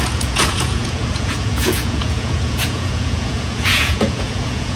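A few brief clicks and knocks from handling the electric smoker's wood chip loader, over a steady low hum. A short scrape about four seconds in is the loudest sound.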